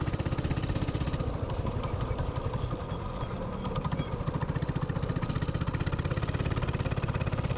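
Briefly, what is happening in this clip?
Mini bike's small single-cylinder engine running hard on a test pass, with a freshly enlarged main jet in its 22 mm carburetor after running lean.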